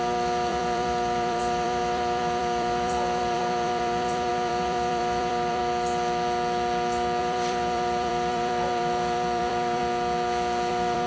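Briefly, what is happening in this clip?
Hobart TIG welder arc running steadily on a steel rock slider tube: a constant hum made of several steady tones that does not change in level or pitch.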